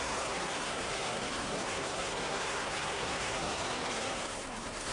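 Steady wash of small lake waves.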